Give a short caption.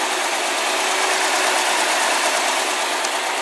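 1971 Ford F100's rebuilt 302 V8 starting.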